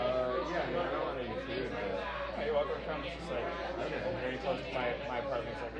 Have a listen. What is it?
Soundscapes > Indoors
people chatting in a bar in the us
accent, american, english, speak, talk, voice